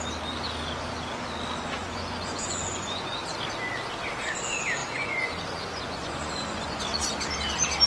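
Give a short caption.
Small birds chirping: scattered short high calls and chirps with a few sharp clicks.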